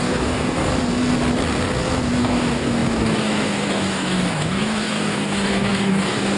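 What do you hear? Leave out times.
Sport motorcycle engine running at road speed, its pitch rising and falling with the throttle through the bends.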